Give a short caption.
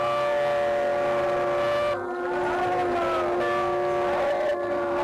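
Several conch shells blown together in long, loud sustained blasts, their steady notes at different pitches overlapping.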